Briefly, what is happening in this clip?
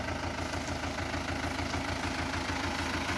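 Farm tractor's diesel engine idling, a steady rapid beat that holds even throughout.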